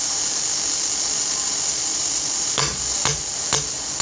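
Steady hiss from a powered amplifier and speaker on an echo-mixer test bench, picked up close to the speaker. About three quarters of the way in, a run of sharp, evenly spaced clicks begins, about two a second.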